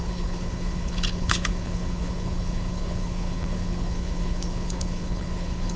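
A few short computer mouse clicks, some single and some in quick pairs, the loudest pair about a second in, over a steady low hum.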